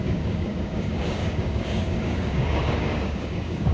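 Passenger train heard from inside the carriage while running at speed: a steady low rumble from the wheels on the rails, with a few faint ticks.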